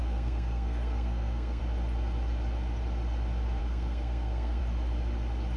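Steady low hum, an unchanging deep drone with no breaks.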